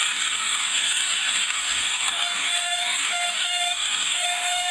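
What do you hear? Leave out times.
Steady, loud hiss of steam escaping from a steam locomotive.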